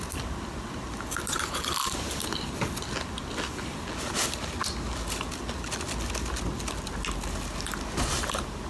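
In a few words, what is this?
chewing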